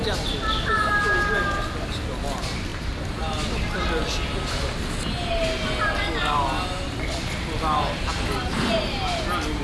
Ln., Sec., Keelung Rd., Da’an Dist. - In the university
In the university
22 February 2016, ~11:00